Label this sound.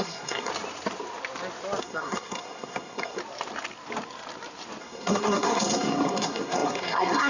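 horn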